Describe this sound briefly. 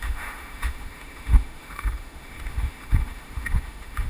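A wheeled trailer jolting over stones on a rough track as it is pushed uphill.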